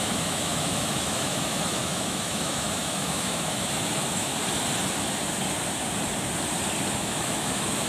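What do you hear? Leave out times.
Canal floodwater rushing and churning through the arches of a brick bridge, a steady rush of turbulent water with no change in strength.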